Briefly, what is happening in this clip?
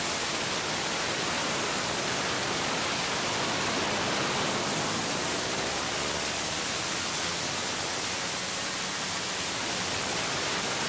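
Heavy wind noise buffeting a handlebar-mounted phone's microphone as a dirt bike rides at road speed.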